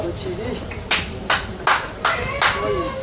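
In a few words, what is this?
clapping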